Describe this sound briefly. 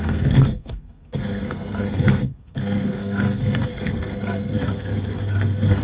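Electric sewing machine stitching through a faux-leather strap connector, running steadily with a motor hum.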